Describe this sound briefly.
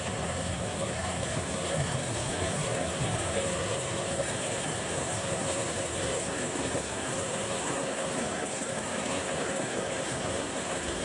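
Kubota DC-105X rice combine harvester running steadily under load, its diesel engine and cutting and threshing machinery working as it harvests standing rice.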